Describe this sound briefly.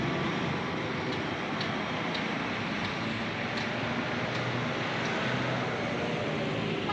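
Street traffic: vehicle engines running.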